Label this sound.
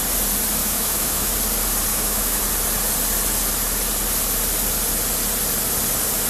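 steam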